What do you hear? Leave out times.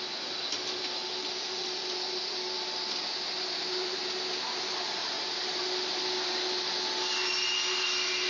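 Steady running noise of a PVC/wood-plastic profile extrusion line: a constant machine hum with a steady tone under a wide hiss.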